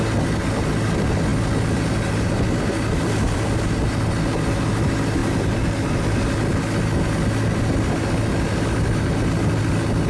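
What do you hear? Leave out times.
Thai longtail boat's engine running steadily under way, a loud even drone with a strong low hum that does not change.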